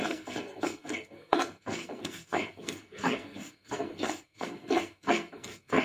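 Metal spoon scraping dry ground coffee powder around an aluminium pan, in repeated strokes about two a second, as the powder is roasted.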